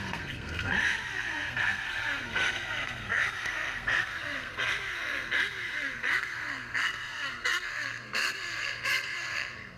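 Motorcycle engine revved over and over in a steady rhythm, about a dozen throttle blips, each climbing and falling in pitch; the revving stops about nine and a half seconds in, leaving the lower run of engines.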